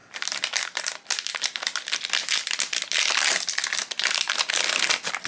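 Foil blind-box pouch crinkling and crackling as it is torn open and handled, in a dense run of quick crackles that stops near the end.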